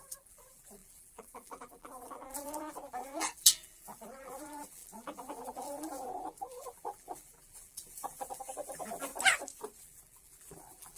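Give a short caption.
Domestic hens clucking in repeated bouts while feeding, with a few sharp taps as beaks strike the clay feed bowl.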